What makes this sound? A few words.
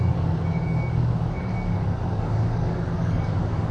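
fire engine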